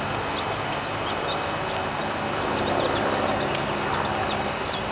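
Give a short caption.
A horse's hoofbeats on sand arena footing as it trots, over a steady low hum.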